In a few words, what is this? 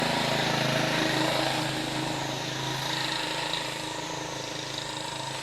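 engine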